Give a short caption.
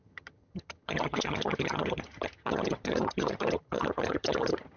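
Hands working computer parts and cables on an open-frame mining rig: clicking, scraping and rattling in several bursts, with short pauses in between.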